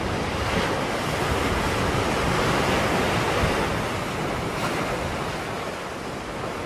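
Steady rushing noise that swells towards the middle and eases off again.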